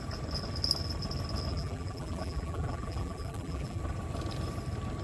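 Small boat's engine running at idle, a steady low rumble, with a thin high tone over the first half.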